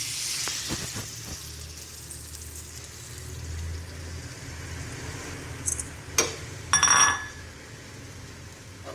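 Beaten eggs poured into hot oil in a metal wok, hitting the oil with a sudden loud sizzle that slowly settles into steady frying. About six seconds in, a sharp metallic click and then a short clatter of metal.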